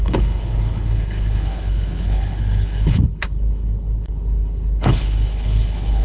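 Cabin sound of a 2006 Kia Sportage moving slowly: a steady low engine and road rumble with a faint wavering whine. Several knocks cut through it, the loudest a thump about three seconds in.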